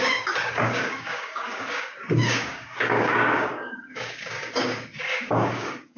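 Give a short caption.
Plastic chess pieces set down on a roll-up board and chess clock buttons pressed.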